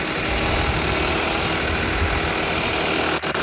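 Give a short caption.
Farmtrac 45 tractor's turbocharged three-cylinder diesel engine running under load as it pulls a tined cultivator through tilled soil, with the newly fitted turbo intake pipe connected.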